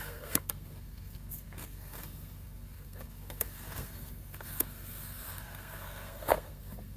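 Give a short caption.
Hands handling a small 3D-printed case while opening its lid and front panel: a few sharp clicks and knocks.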